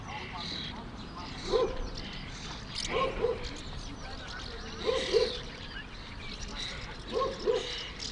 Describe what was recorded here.
on the iron brigde at the harbour tower, ambient. (pcm d50)